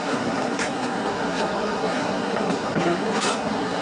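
Steady whir of an infrared rework station's cooling fans running at full speed on 220 V from a step-up transformer, with a few light clicks and a single knock about three seconds in.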